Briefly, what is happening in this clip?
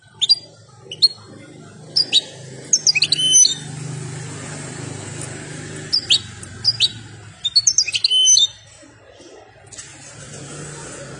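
European goldfinch singing.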